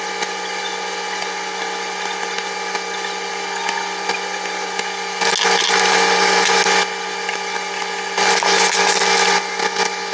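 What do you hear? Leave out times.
Pen scratching on journal paper and hands shifting the notebook and a plastic set square, in scattered bursts of scratching and rustling. A steady hum runs under it.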